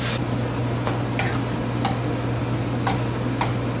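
Wooden spatula clicking and scraping against a frying pan as chunks of beef are stirred, about five irregular clicks, over a steady low hum. A hiss stops abruptly just after the start.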